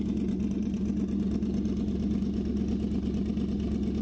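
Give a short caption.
Ford Gen 2 Coyote 5.0 V8 running steadily on a cold start, clean and even without the usual rough chugging.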